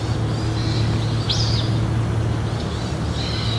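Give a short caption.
Outdoor ambience with wild birds giving a handful of short, high chirps.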